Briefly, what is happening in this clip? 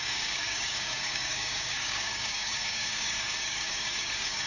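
Band sawmill running steadily, its blade sawing through timber boards.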